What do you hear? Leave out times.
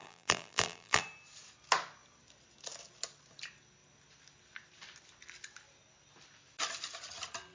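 Wire whisk beating a flour batter in a stainless steel bowl: fast metallic scraping and clinking in long runs, with two short breaks.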